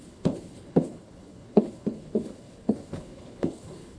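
Pen stylus tapping and stroking on the glass screen of a SMART Board interactive display while an equation is handwritten: about seven short, sharp knocks at uneven spacing, one for each stroke laid down.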